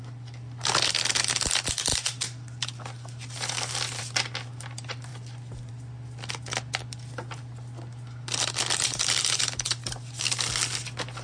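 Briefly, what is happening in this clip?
A deck of tarot cards being shuffled in the hands.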